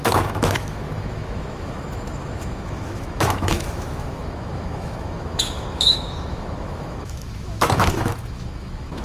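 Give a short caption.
BMX bike tyres rolling over rough concrete, with sharp knocks from the bike.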